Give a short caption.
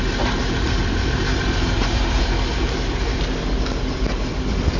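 Volkswagen Touareg engine idling steadily, with a few light clicks from hands working the seat and door trim.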